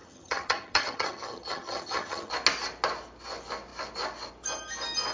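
Chalk scraping on a chalkboard in quick, repeated scribbling strokes, several a second, with a brief high squeak near the end.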